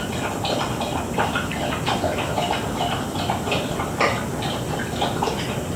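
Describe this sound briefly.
Light ticking.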